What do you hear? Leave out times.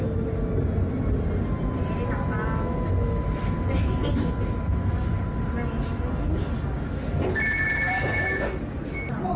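Light-rail tram running, heard from inside the car: a steady rumble of wheels on rail, with motor whine tones that hold and slowly slide in pitch.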